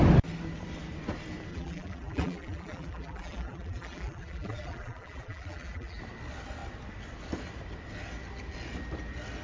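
Metal shopping cart rattling loudly as it rolls, cutting off suddenly after about half a second. Quieter store background noise follows, with a faint steady high whine and a few light knocks.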